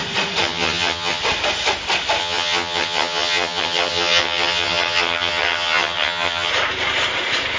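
Steam-train chuffing: a quick, even beat of about five chuffs a second over a steady hiss.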